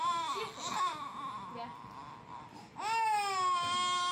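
Toddler crying: a few short wails, then a long, drawn-out, high-pitched wail starting about three seconds in.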